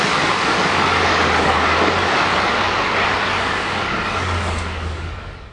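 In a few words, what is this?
train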